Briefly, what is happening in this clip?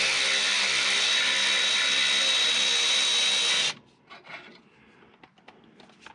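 Metal tools clinking and knocking.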